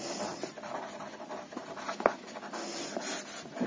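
Felt-tip pen scratching on paper as words are handwritten, in short strokes, with a longer, louder stroke near the end. A single light knock a little past two seconds in.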